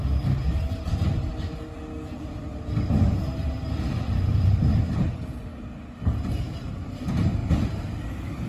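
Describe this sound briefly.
Diesel garbage truck driving away, its engine rising and falling in repeated surges, with a few short sharp air-brake hisses.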